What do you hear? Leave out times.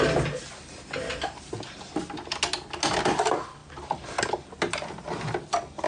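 Fabric and elastic binding being handled: irregular rustling with scattered sharp clicks and light knocks.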